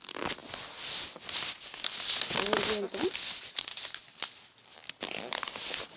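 A sheet of paper being folded and creased flat by hand, rustling and crinkling with many sharp crackles.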